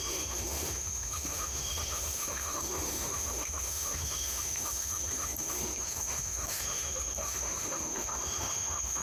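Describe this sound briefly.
Boxer dogs panting as they walk on leash, over a steady high-pitched drone of insects.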